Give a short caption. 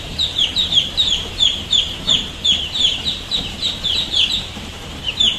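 A flock of week-old cockerel chicks peeping.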